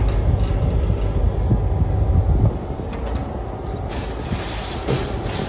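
Diesel engines of a John Deere 35G mini excavator and a Bobcat compact track loader running, a steady low rumble that eases off about two and a half seconds in, with a few light knocks.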